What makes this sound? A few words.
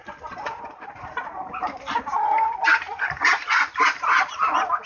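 chicken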